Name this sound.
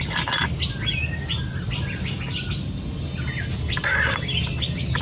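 metal parts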